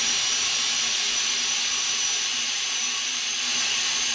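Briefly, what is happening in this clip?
Small rocket's motor burning during powered ascent, heard from the onboard camera on the rocket itself: a loud, steady rushing noise.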